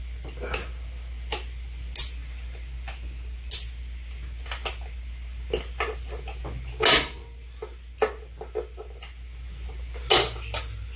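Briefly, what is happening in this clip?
Irregular sharp clicks and knocks of hands working in an engine bay, unplugging plastic electrical connectors and pulling hoses off the intake manifold.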